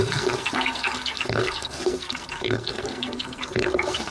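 Eggs being dropped one at a time into a steaming metal wok of hot water, each landing with a short knock and splash over the steady bubbling of the water.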